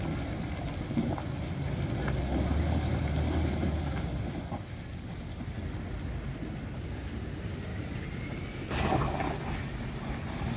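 Heavy diesel dump-truck engines running at low speed as the trucks crawl through deep mud, a steady low rumble. About nine seconds in there is a short noisy burst.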